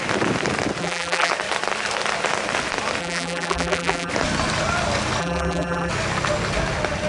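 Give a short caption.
Rain falling.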